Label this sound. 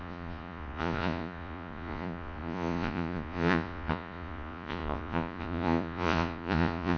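handling noise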